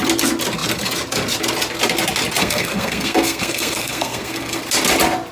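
Scissors cutting a thin plastic sheet from milk packaging into a round shape: a steady run of small, rapid snips and crinkles, with a few louder snips about four and a half seconds in.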